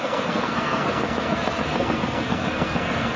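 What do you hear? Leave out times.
Shantui DH17C2 crawler bulldozer working: its diesel engine running steadily under load, with the clatter and squeal of the steel tracks as it pushes dirt. The engine's pitch shifts a few times.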